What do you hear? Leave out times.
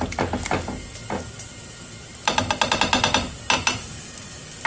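A small wire whisk stirring a thick, creamy pot pie filling in a stainless steel pot.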